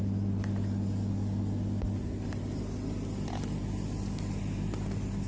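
A steady low hum, with a few faint clicks, one about one and a half seconds in.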